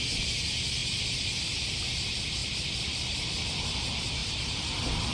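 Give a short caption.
Dense chorus of cicadas buzzing steadily and high-pitched.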